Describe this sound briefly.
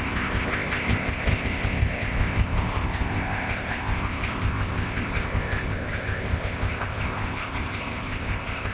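Steady drone of ship engines and machinery: a low hum under a constant rushing noise, unchanging throughout.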